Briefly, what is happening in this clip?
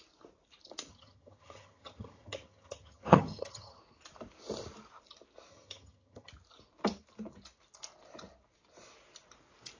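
Several people chewing and biting into chapati and buffalo-meat curry close to the microphone, with scattered wet mouth and chewing sounds. A few sharp knocks stand out.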